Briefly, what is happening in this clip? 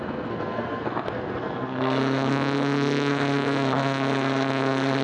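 Sport motorcycle engine running at steady, moderate revs, with wind noise on an onboard microphone.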